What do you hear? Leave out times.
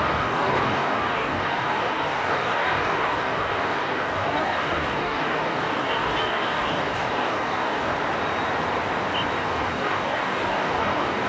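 Steady traffic noise of cars and lorries rolling off a ro-ro ferry's stern ramps onto the quay.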